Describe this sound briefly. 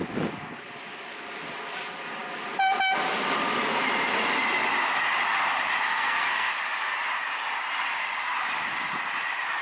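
SNCF Corail passenger train rolling past, with a steady rolling noise and a faint high whine from the coaches.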